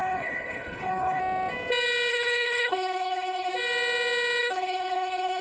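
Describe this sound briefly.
Several emergency vehicles' two-tone sirens sounding together, each switching between a high and a low note.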